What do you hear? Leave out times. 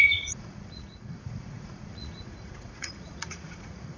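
Woodland birds chirping and calling.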